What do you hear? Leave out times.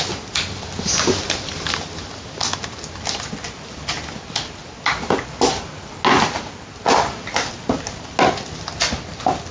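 Homemade glue-based jelly slime being stretched and kneaded by hand and stirred with a spoon in a plastic tub: an irregular run of small sticky clicks and snaps.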